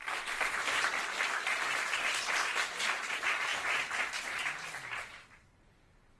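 Audience applauding, cutting in suddenly and fading away about five seconds in.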